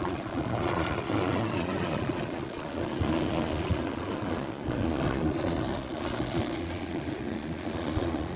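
Wind buffeting the microphone with a rumbling, uneven rush, and a few short crunching footsteps on a stony path.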